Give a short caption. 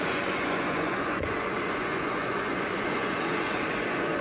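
Shark Navigator Anti-Allergen Plus upright vacuum cleaner running steadily.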